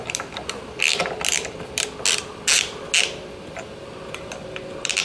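Hand ratchet turning a 5 mm hex bit, clicking in short runs, about four bursts, as the clamp bolts of a motorcycle clutch lever are loosened.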